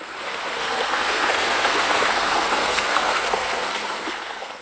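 Running water, a steady splashing rush that fades in over about a second and fades out at the end.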